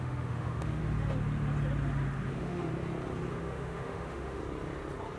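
An engine running steadily with a low hum, like a motor vehicle's.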